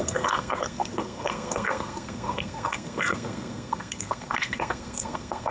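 Mango mochi ice cream being chewed close to the microphone: soft chewing with many small, irregular mouth clicks, easing off briefly about four seconds in.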